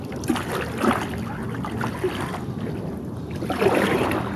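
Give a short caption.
Double-bladed kayak paddle strokes in calm water.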